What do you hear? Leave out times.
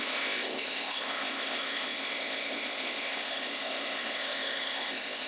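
Band saw running and cutting through a clear plastic sheet: a steady sawing noise over a low, even motor hum.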